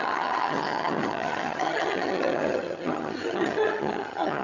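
Theatre audience laughing, the laughter fading over the first couple of seconds, with a few scattered voices afterwards.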